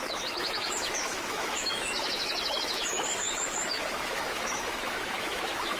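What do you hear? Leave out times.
Steady rush of running water, like a stream.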